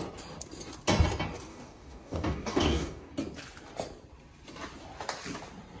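Metal oven rack sliding out and being set down on the gas stove's grates: a sharp knock about half a second in, then a short metal clatter and another knock.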